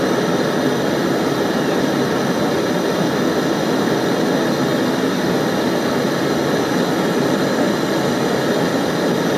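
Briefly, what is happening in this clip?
LPG hand torch burning with a steady, even rushing flame noise.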